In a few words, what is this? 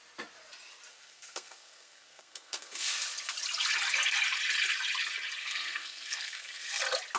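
water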